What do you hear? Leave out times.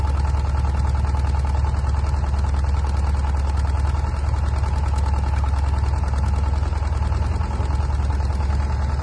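Homemade tracked excavator running steadily as its arm and bucket dig soil: a constant low drone with a steady higher whine.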